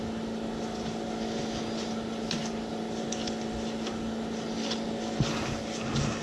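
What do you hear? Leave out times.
Scattered sharp clicks and light knocks of hand tools against the metal burner and blower assembly of a Munchkin boiler, over a steady low hum.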